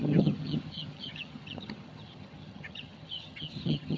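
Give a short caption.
Birds chirping in many short, quick, high notes.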